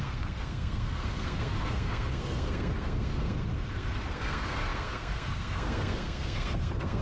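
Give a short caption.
Wind buffeting the microphone during a fast ski run, over a steady hiss of skis sliding on snow.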